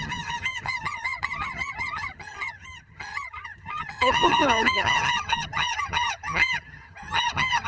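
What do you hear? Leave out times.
A large flock of snow geese honking.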